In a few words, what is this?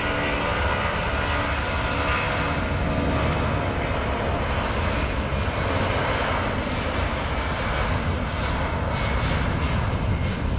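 jet engine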